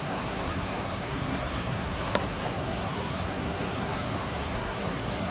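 Swat River rapids rushing over rocks: a steady, loud, unbroken wash of white water.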